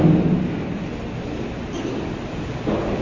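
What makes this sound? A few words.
chanting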